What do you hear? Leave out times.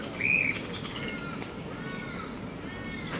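Grey-headed flying foxes calling at their roost.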